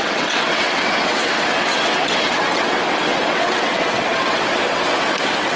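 Distant tram and city street noise heard from high above: a steady even hiss with a few sharp clicks, and a faint high tone near the end.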